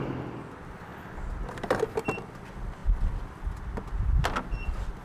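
Motorcycle engine running down as the bike slows. Then clicks and knocks from handling a gas pump, with a few short beeps from the pump's keypad.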